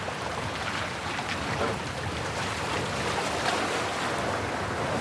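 Sea waves washing against a rocky shore, a steady rushing noise with some wind.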